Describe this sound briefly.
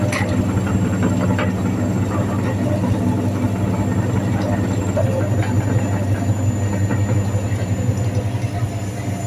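Electric meat grinder running steadily as it grinds and pushes out crumbled material, a constant motor hum with a few faint small crackles.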